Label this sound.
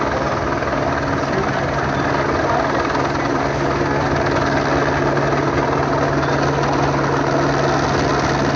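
helicopter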